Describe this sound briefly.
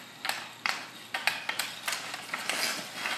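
Hockey sticks clacking and scraping on a concrete driveway during street-hockey stickhandling.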